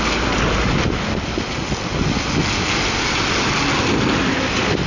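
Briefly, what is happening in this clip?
Alexander Dennis Enviro400 MMC double-decker bus running as it pulls in to a stop on a wet road, its engine and tyre hiss mixed with street traffic and heavy wind noise on the microphone.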